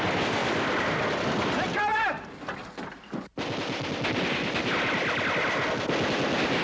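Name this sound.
machine gun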